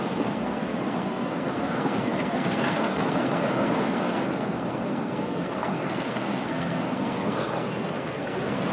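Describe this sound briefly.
Sea water washing and lapping around rocks and kelp, a steady hiss of wash.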